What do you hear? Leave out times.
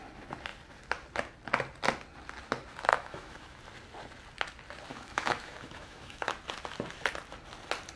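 Packaging being handled and unwrapped: irregular crinkling and rustling with scattered sharp crackles.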